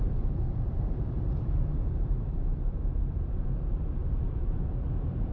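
Steady low rumble of road and engine noise inside a car's cabin at highway speed.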